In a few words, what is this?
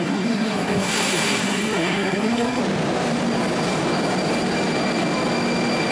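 subway train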